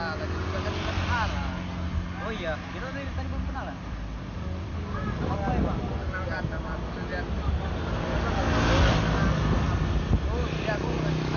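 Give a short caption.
Motor scooter engine running slowly as the scooters ride along, a steady low drone.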